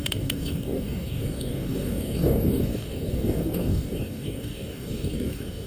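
Wind rushing over the microphone of a bicycle in motion, with low rumble from the ride; it swells about two and a half seconds in. A couple of light clicks come near the start.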